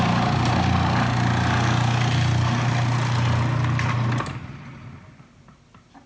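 Breville Sous Chef 16 food processor motor starting suddenly and running steadily with a low hum as leeks are pushed down the feed chute and sliced. About four and a half seconds in it cuts out and winds down, stopped by the power button being pressed by mistake.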